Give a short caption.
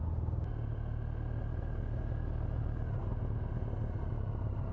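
Honda Crosstourer motorcycle engine running steadily at low speed as the bike creeps through slow traffic, a constant low rumble with a faint whine that rises and falls.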